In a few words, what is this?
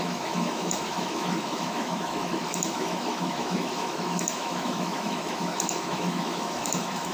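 computer mouse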